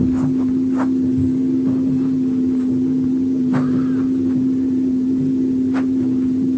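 A steady, unchanging low hum on one tone, with a few faint ticks scattered through it.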